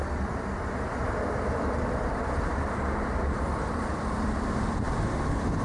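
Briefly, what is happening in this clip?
Steady low rumble of road traffic.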